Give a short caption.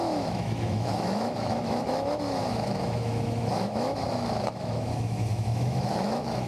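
Full-size demolition derby pickup truck's engine revving up and down again and again as the driver accelerates and backs off, heard loud from inside the stripped cab, with a few sharp knocks.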